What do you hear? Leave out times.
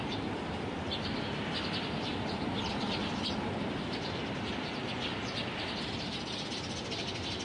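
A flock of Eurasian tree sparrows chirping, many short overlapping calls.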